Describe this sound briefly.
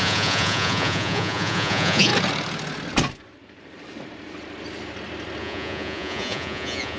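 John Deere tractor's diesel engine running, heard loud and close beside the engine compartment.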